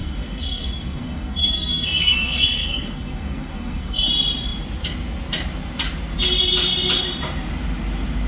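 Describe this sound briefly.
Steady low background rumble.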